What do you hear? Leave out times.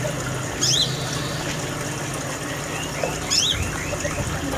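A sunbird (kolibri manggar) calling over and over.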